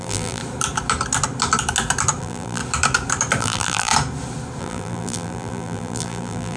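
Typing on a computer keyboard: a quick run of keystrokes from about half a second in to about four seconds in, then a few scattered clicks.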